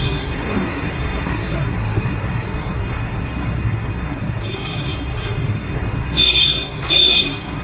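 Background road traffic rumbling steadily, with vehicle horns tooting now and then and two louder honks about two-thirds of the way through.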